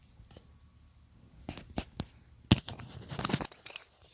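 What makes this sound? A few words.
handling noise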